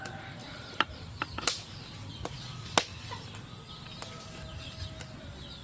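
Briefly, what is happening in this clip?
A knife cutting a lime on a wooden chopping block.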